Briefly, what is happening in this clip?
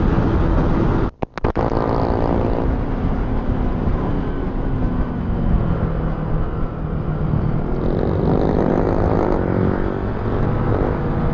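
Motorcycle engine running at road speed under heavy wind noise on the microphone.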